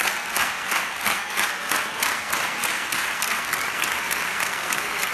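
Arena crowd clapping in unison in a quick, steady rhythm, over a constant din of crowd noise.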